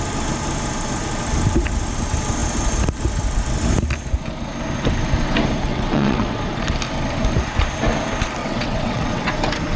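2007 Holden Astra AH 1.8-litre four-cylinder engine idling steadily with the PCV vacuum leak reopened, running fully lean as unmetered air gets in past the faulty PCV valve.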